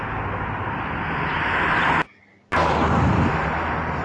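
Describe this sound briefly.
Aircraft engines running on the runway.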